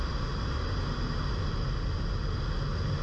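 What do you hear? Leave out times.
Stage 1 remapped Ford Fiesta mk8 1.5 TDCi diesel under way.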